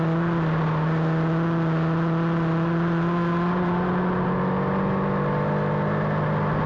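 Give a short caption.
Dirt-track race car engine at racing speed, heard loud from inside the cockpit.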